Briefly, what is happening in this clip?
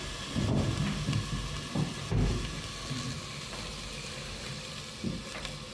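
Chopped carrots, onion and parsley sizzling steadily in hot oil, the freshly washed vegetables making the oil spit. A couple of dull knocks.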